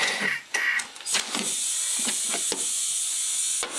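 Thermomix-style kitchen robot's motor whining at high speed as it grinds lemon peel with sugar, stopping about a second in. After that come several sharp clicks and knocks as the machine's lid is handled.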